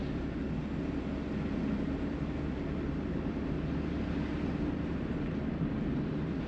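Car engine and road noise heard from inside the cabin while driving at low speed: a steady low hum.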